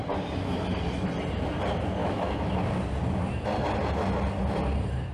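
TTC subway train running past along the station platform: a loud, steady rumble of steel wheels on rail.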